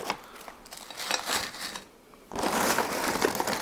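A bag of tortilla chip strips rustling and crinkling as a hand reaches in and pulls out chips. It comes in two spells with a short pause about two seconds in.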